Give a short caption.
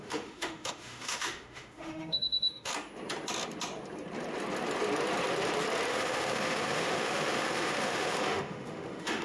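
Multi-needle embroidery machine stitching at speed.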